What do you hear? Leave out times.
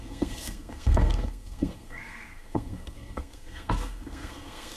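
Paperback activity books being handled and swapped by hand: a handful of irregular soft knocks and thumps with the rustle of card covers.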